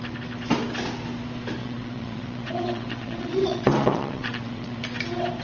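Short metallic clicks and a rattle from a Heritage Rough Rider single-action revolver as its cylinder is taken out, twice: about half a second in and again about three and a half seconds in. A steady low hum runs underneath.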